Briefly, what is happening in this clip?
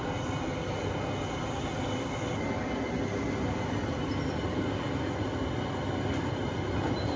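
Steady roar of a large gas burner firing under a giant iron kadai of milk, with the milk bubbling on the hot pan.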